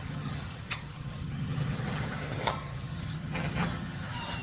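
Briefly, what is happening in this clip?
Third-generation Toyota Tacoma crawling over boulders: the engine rises and falls in short bursts of throttle at low speed.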